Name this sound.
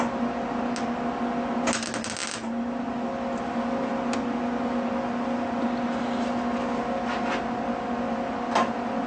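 machine hum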